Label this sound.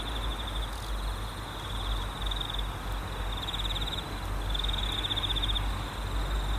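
insects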